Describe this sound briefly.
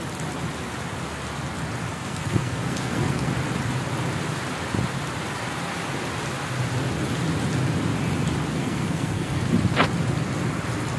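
Steady heavy rain falling on brick paving, with a low rumble underneath that swells and fades.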